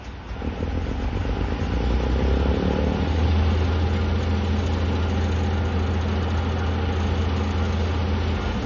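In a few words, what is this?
crane engine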